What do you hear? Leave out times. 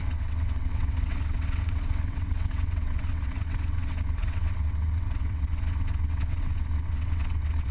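Harley-Davidson Road Glide Custom's V-twin engine running at a steady highway cruise, a constant low rumble with road and air noise over it.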